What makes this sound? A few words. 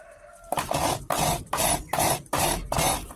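coconut grater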